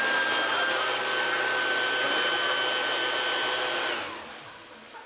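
A loud electric blower motor, like a shop vacuum or hair dryer, running with an even whoosh and a faint steady whine, then shutting off and dying away a little over three and a half seconds in.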